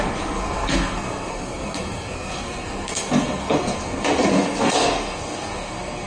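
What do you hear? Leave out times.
Plastic push-pin clips being pressed into the front grille and bumper trim of a Honda Civic, locking in place with a dozen or more sharp, irregularly spaced clicks and snaps, two of them louder.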